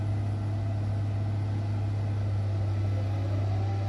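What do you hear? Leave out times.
Heavy diesel engine of a bored-pile drilling rig running steadily at one even pitch, a deep constant hum.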